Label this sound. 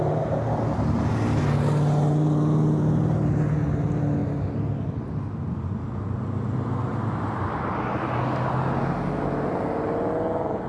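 car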